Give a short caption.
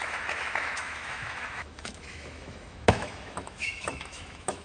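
Table tennis rally.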